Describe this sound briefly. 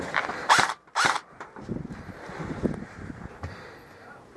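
Rustling of handled gear.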